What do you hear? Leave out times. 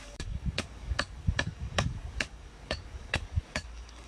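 A hand-held stone pounding wooden stakes into the ground.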